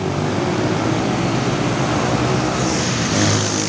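Diesel engine of a large tour bus running as the bus drives toward the listener, its drone growing louder near the end. A higher hiss joins about three seconds in.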